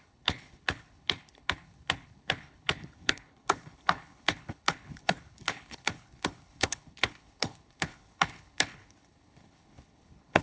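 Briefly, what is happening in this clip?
Pine-pitch-hafted ground stone axe chopping into a black walnut sapling's trunk.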